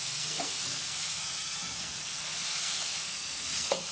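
Shredded vegetables sizzling in a hot aluminium pot, a steady hiss, with two light knocks of a plastic spatula against the pot, about half a second in and near the end.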